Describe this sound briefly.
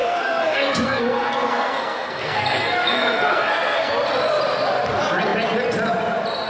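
Basketball game in a large gym: a ball dribbled and bouncing on the hardwood floor, with indistinct voices of players and onlookers calling out and talking throughout.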